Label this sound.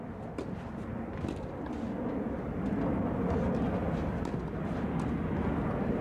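tennis ball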